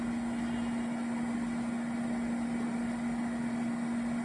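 SUGON 8610DX hot air rework station's blower fan running at full air flow while the docked handpiece cools down: a steady hum with one low tone over a soft rush of air.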